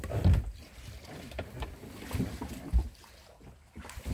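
Dull thumps and knocks on a small boat's hull as people step along it and climb off onto a mud bank. The loudest comes about half a second in, with another near three seconds.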